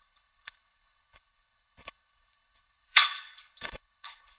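One sharp crack of an airsoft gun shot about three seconds in, as a BB is fired at a small polycarbonate sheet from close range. A few lighter clicks follow near the end.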